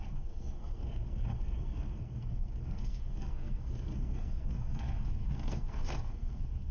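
Car interior noise while driving slowly: a steady low rumble of engine and tyres heard from inside the cabin, with a few brief knocks about two and a half and five and a half seconds in.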